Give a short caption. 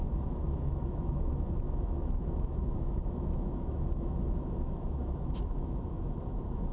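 Steady low rumble of engine and tyre noise inside the cabin of a moving car, picked up by a dashcam.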